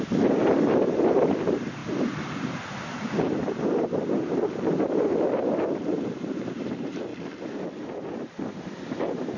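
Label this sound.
wind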